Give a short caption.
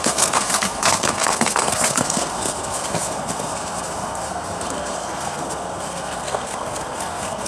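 Welsh ponies' hooves clattering on hard ground.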